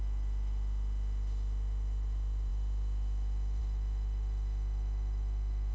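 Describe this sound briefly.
Steady low electrical hum with a constant high-pitched whine above it, and a few faint ticks.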